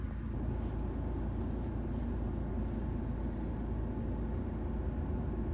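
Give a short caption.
Mahindra Scorpio's engine idling, heard from inside the cabin as a steady low drone.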